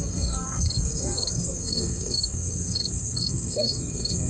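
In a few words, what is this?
insects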